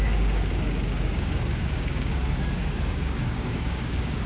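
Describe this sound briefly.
City traffic in heavy rain: cars driving past on a wet road, swelling into a low rumble a few times as vehicles go by, over a steady wash of rain.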